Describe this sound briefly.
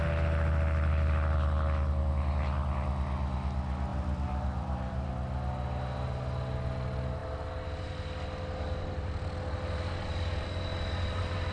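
Light propeller aircraft's piston engine running steadily.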